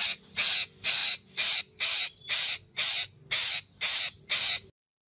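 Red-breasted parakeet giving a run of ten loud, harsh calls, about two a second.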